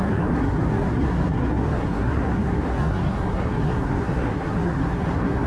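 Steady, even outdoor background rumble, strongest in the low range, with no distinct events.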